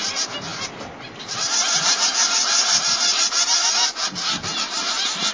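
A brood of finch nestlings begging in the nest, a continuous high, raspy chorus of chittering calls that eases briefly between about a half and one and a half seconds in.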